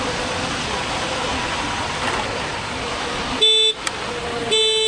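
Two short vehicle horn blasts about a second apart near the end, over steady wind and road noise from riding.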